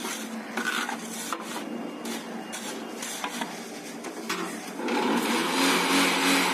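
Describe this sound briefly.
Hollow concrete block making machine at work: concrete mix and a metal rod scraping and knocking in the steel mould hopper, with many sharp clicks.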